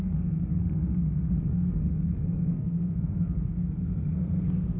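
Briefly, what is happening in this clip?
Steady, loud rumble inside the cabin of an L0 series superconducting maglev running at about 500 km/h, with a strong low hum under it.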